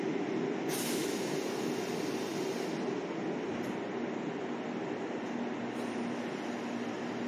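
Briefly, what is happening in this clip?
Nagoya Municipal Subway Tsurumai Line train running with a steady rumble.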